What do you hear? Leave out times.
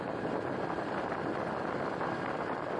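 Steady noise of a vehicle driving along a gravel road, its tyres on the gravel mixed with the engine, and wind buffeting the microphone.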